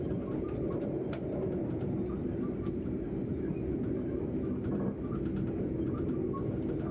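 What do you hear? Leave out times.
Steady rumble of a passenger train running at speed, heard inside the carriage, with faint scattered clicks and creaks.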